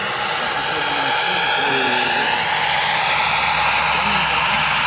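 Radio-controlled scale BK 117 model helicopter flying low, its rotor and motor whining. The sound grows steadily louder as it comes closer.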